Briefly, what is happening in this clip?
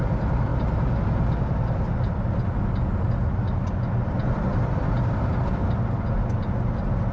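Semi truck cruising on a highway, heard from inside the cab: a steady low engine drone with tyre and road noise.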